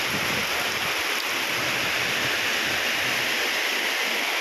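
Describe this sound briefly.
Heavy tropical rain pouring steadily onto the road and surroundings, a dense unbroken hiss.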